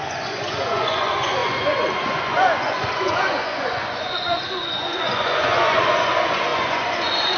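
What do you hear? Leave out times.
Live sound of a basketball game in a gym: a ball bouncing on the hardwood floor and sneakers squeaking briefly several times, over a continuous babble of players and spectators talking and shouting, echoing in the large hall.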